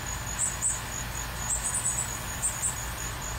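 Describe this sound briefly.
Quick, high-pitched chirps in irregular bursts of several notes, over a steady, high, pulsing insect trill.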